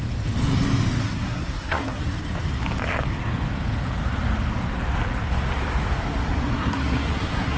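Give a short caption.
Steady low rumble of a motor vehicle running nearby.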